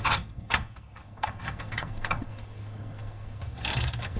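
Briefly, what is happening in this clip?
Scattered metallic clicks and knocks of hardware and hand tools as a front shock absorber is fitted in place.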